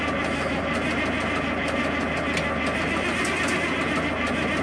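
Cold diesel engine running steadily just after start-up, heard close to its open vertical exhaust stack.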